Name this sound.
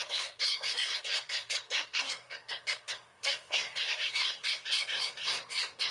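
parrot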